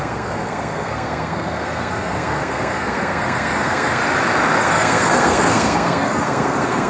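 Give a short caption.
Outdoor ambience.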